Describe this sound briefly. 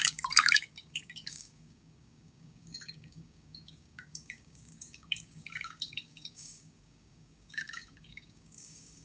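Water dripping into a ceramic bowl from a wet sponge held over it: scattered single drops.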